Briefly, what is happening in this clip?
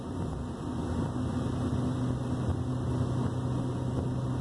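A bus's engine running with road noise, heard from inside the cabin as it drives.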